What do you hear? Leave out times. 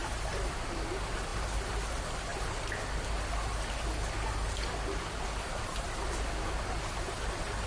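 Steady rushing background noise, like running water or hiss.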